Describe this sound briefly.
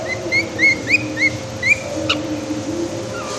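White cockatiel calling.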